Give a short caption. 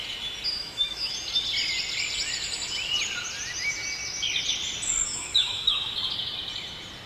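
Several songbirds singing at once: a dense chorus of chirps, trills and whistles, with two short lulls.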